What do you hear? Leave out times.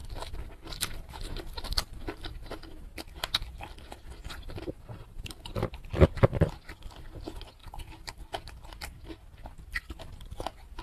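Close-miked ASMR eating sounds: a person chewing and crunching mouthfuls of food in an irregular run of wet clicks and crunches.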